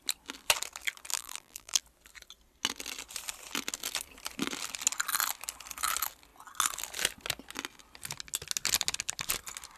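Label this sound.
chip wrapper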